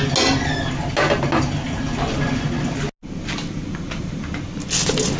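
Pot of sinigang bubbling at the boil on a gas burner, with a few sharp clicks in the first second and a half, the loudest about half a second in. Near the end, a short crinkle of a soup-mix packet being handled.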